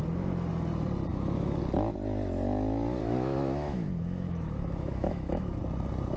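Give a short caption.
Christini two-wheel-drive Honda CRF250X's four-stroke single-cylinder engine heard from on board while riding through snow, its revs rising and falling over and over, with steadier stretches between.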